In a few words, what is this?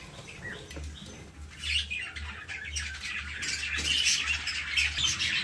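budgerigar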